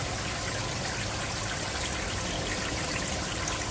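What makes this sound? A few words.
aquarium water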